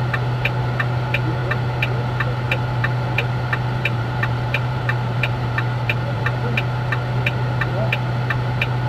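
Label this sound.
hazard flasher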